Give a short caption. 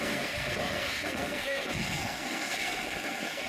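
A black Labrador retriever splashing as it swims and wades through shallow marsh water, retrieving a shot duck, with wind on the microphone.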